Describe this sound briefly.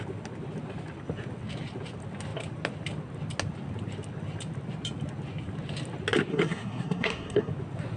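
Plastic spice jars being handled over a steel plate: screw lids clicking, jars tapping down and seasoning shaken out, heard as scattered sharp clicks and a few short spells of rattling. A steady low hum runs underneath.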